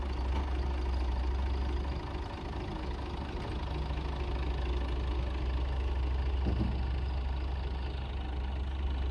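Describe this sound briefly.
Massey Ferguson 260 Turbo tractor's diesel engine running steadily at idle.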